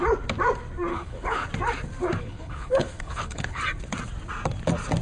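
German Shepherd barking repeatedly in quick, uneven bursts while lunging on its leash at a helper in a bite sleeve, as in protection training.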